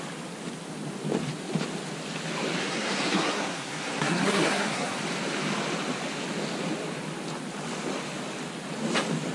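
Surf washing on a shingle beach, swelling about three to four seconds in, with wind on the microphone.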